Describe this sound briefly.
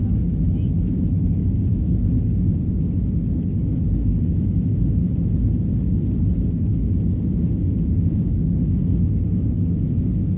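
Steady low rumble inside the cabin of a Boeing 737-900ER as it taxis, with the engines and rolling wheels blending into an even drone.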